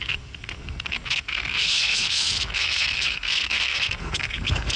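Dry grass and brush rustling and crackling close to the microphone, an irregular run of crackles and scrapes that grows louder about one and a half seconds in, with a few dull low thumps later on.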